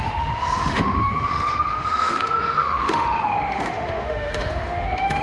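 Emergency vehicle siren wailing: one tone that rises slowly over the first few seconds, falls around the middle and climbs again near the end, over low background noise.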